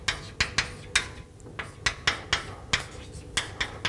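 Chalk writing on a blackboard: an irregular run of sharp taps and short strokes as letters go up, about three or four a second.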